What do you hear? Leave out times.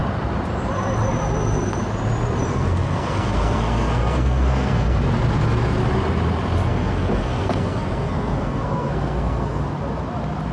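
Steady road traffic noise, a continuous low rumble of passing vehicles.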